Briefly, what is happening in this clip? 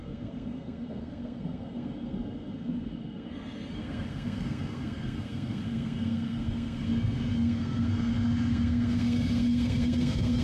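Tram running on rails.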